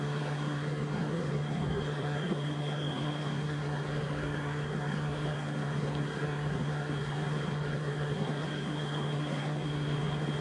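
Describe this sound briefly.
Rotax 912 four-cylinder engine and propeller of a BushCaddy R-80 ultralight floatplane running steadily in level flight, heard from inside the cockpit as an unchanging drone with a thin, steady high whine above it.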